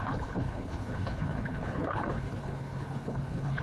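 Water sloshing and light knocks at the side of a fishing kayak as the angler works over the water, with a faint steady low hum underneath.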